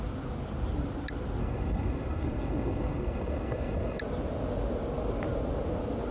Nuclear power stories: Geiger counter bleeps, light at night, WXCF+WP Romney Marsh, UK - Nuclear power stories: Geiger counter bleeps, light at night
I was interested to measure the radioactivity in the vicinity of the nuclear power station. It turned out that the Geiger counter gave a lower reading (12 cnts/min) here than at home in London or Berlin (20cnts/min). At night the power station is lit like a huge illuminated ship in the darkness. This light has had impacts on the local wildlife.